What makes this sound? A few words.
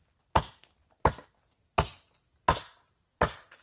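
hatchet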